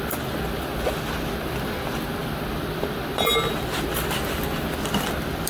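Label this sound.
wire and beads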